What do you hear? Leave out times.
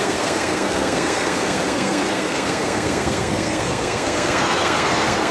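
Small waterfall.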